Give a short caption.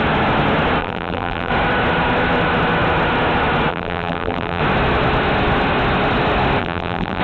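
A small JJRC H8C quadcopter's motors and propellers, heard through its own onboard camera: a loud, steady whir with a faint wavering whine.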